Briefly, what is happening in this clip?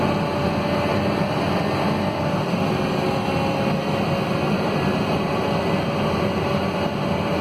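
Scania DC9 five-cylinder 9-litre diesel in a city bus, heard from inside the rear of the cabin as it drives.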